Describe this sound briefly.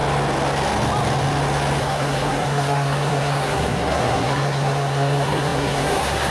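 Ford pulling tractor's diesel engine running flat out under full load as it drags a weight-transfer sled down the track: a loud, steady drone.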